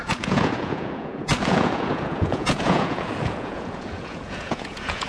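Two shotgun shots at geese, about a second apart, each trailing off in a brief echo.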